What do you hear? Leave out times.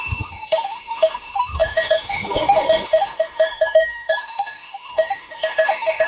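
Bells on a grazing sheep flock clinking irregularly and continuously, the sound of the flock moving and feeding.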